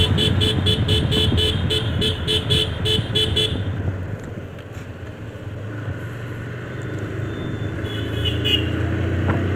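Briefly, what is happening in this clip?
Wind and road rush from a moving motorcycle.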